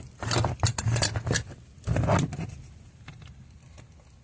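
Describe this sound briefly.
Hands working plastic heater-fan ducting and a shroud under a dashboard: scattered clicks, knocks and rustling.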